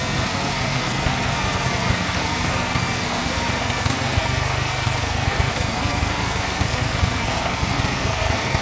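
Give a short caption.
Large bandsaw mill, powered by a lorry engine, running as a teak log is fed through the blade: a continuous engine drone under the saw's noise.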